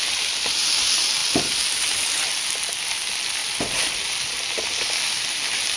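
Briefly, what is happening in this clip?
Spinach and dandelion, honeysuckle and violet flowers sizzling steadily as they sauté in a frying pan.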